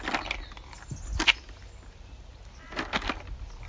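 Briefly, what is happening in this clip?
Small birds chirping and twittering over a steady low wind rumble.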